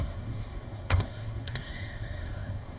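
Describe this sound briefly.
Computer keyboard typing: scattered single keystrokes.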